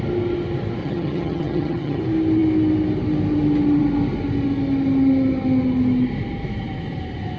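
Sotetsu 10000 series electric train, in its original unrenewed form, heard from inside the car as it slows into a station: the traction motors' whine glides steadily down in pitch and dies out about six seconds in, over the rumble of wheels on the rails.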